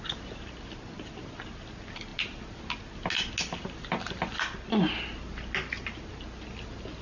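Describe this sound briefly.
A cooked lobster claw's shell being cracked and pulled apart by hand.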